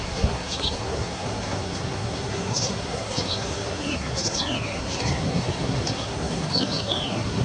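Several small birds calling, short chirps and quick gliding whistles scattered throughout, over a steady low rumble of outdoor background noise.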